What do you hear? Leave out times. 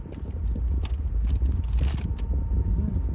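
Steady low outdoor rumble of wind on the microphone and city traffic, with a few crackling crinkles of a clear plastic food glove and takeout container.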